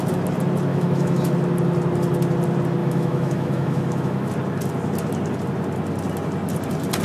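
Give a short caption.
Express bus moving along the road, heard from inside the passenger cabin: the steady drone of its diesel engine over tyre and road rumble.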